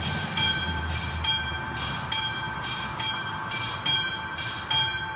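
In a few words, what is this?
crossing bell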